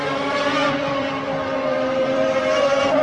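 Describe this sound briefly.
Súper TC2000 touring car engines at racing speed through a corner, one car after another, the pitch falling on braking and rising again on the throttle.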